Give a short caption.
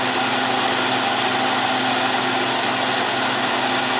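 Tool post grinder running, its wheel grinding dry on a steel R8 taper turning between centres in the lathe: a steady high whine over a constant grinding hiss. This is a trial pass without coolant that wears the marker blue off the taper to show where the wheel is cutting.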